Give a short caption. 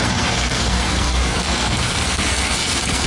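Liquid bubbling in a large wok as pieces of lamb testicles cook in it over a wood fire, a steady bubbling and trickling.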